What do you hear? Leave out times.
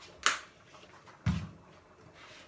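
Soy sauce poured from a bottle into a pressure cooker's inner pot, a faint liquid trickle.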